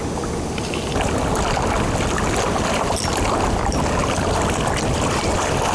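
Wind and small waves lapping against a rocky bank, with one sharp click about a third of half a second in and faint irregular clicking from about a second and a half on.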